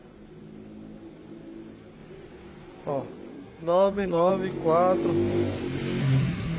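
A motor vehicle's engine running with a steady low hum, swelling into a louder rushing rumble about two-thirds of the way through.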